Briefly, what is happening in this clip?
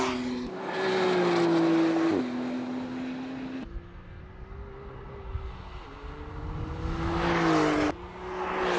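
Porsche 911 Carrera GTS's turbocharged 3.0-litre flat-six driven hard on a race track, passing by several times. The engine note climbs through the revs and drops in steps at each gear change, and each pass swells and fades.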